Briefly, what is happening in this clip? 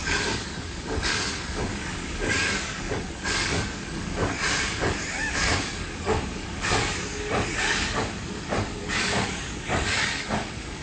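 Steam locomotive chuffing.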